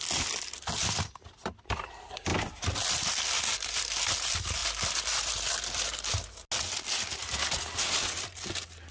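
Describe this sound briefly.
Plastic wrapping crinkling and rustling as it is handled and torn open, with a few small knocks.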